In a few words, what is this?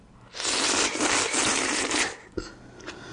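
eating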